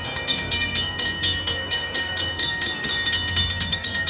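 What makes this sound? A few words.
crossing bell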